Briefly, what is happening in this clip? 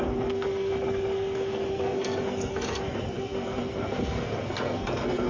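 Hydraulic forging press heading red-hot steel rods: a steady machine hum.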